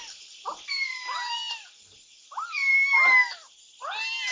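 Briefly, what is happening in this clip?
Two young kittens meowing over and over in short, high-pitched, rising-and-falling calls, sometimes overlapping.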